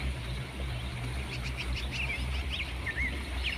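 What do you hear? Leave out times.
Rushing river water pouring and splashing over rocks, a steady rush with a deep low rumble. Small birds chirp over it.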